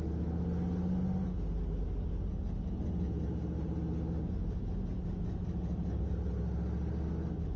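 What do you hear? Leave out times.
Vintage modified race car's engine heard from inside the cockpit, running at low speed.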